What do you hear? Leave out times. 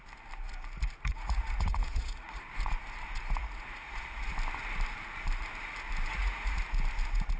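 Downhill mountain bike ridden fast over a dirt trail, heard from a helmet-mounted camera: a steady rush of wind and tyre noise with frequent clunks and rattles as the bike hits bumps and roots.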